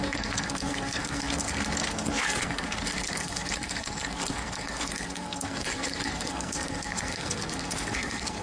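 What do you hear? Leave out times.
Close-miked eating by hand: wet chewing and lip smacking of fried puri dipped in curry gravy, with fingers squelching in the sauce.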